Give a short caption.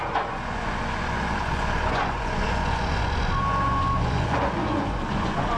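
Skid-steer loader's diesel engine running under load as it pushes and lifts tree stumps, its engine speed rising and falling, with a few short high beeps.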